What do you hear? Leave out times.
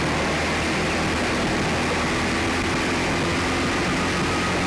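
Go-kart engine running hard at speed, heard from a camera mounted on the kart itself. The sound is steady, loud and overdriven, held at the top of the level the whole time.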